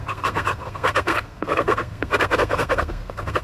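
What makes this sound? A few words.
coloured pencil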